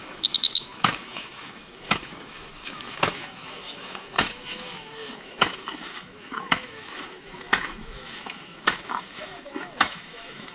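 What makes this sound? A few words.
machete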